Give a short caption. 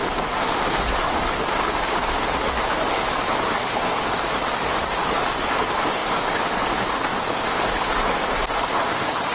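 Steady rain falling, an even hiss throughout.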